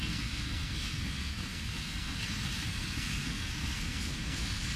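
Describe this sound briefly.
Freight train of covered hopper cars rolling past close by: a steady, loud rumble of steel wheels on rail, unbroken throughout.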